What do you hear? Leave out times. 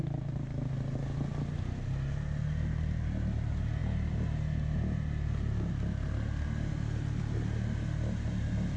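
ATV engine running hard under heavy throttle as the four-wheeler pushes through deep mud and water, its revs rising and falling.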